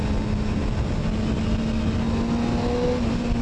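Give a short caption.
Honda CBR sport bike's engine running under way, heard from the rider's seat over steady wind and road noise.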